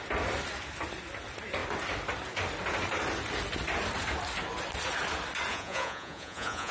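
Irregular footsteps and knocks, with one sharp knock a little after halfway.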